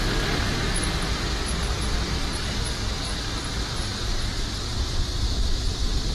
Sec., Zhongshan W. Rd., Xinwu Dist. - Viaduct construction
Viaduct construction, traffic sound, Cicada cry, birds sound
Taoyuan City, Taiwan, 26 July 2017